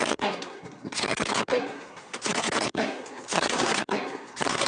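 M249 light machine gun firing 5.56 mm rounds in short automatic bursts, about five bursts of roughly half a second each, with the reports echoing in an indoor range between bursts.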